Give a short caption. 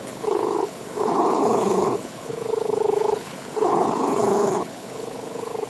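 Ginger tabby cat purring close up.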